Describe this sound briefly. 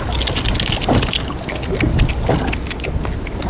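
Wind buffeting the microphone in a steady low rumble, with choppy water slapping irregularly against the boat's hull.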